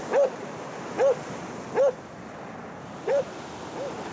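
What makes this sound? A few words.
dog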